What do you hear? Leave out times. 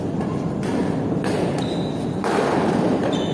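Badminton rally.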